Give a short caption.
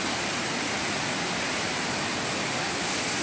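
Kaveri River rapids in high flow.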